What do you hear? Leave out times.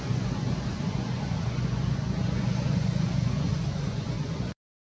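Steady low engine hum, like a motor vehicle idling or running nearby.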